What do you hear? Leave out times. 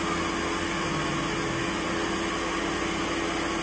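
CNC vertical machining center face milling a block under flood coolant: steady spindle and cutting noise with a constant mid-pitched whine.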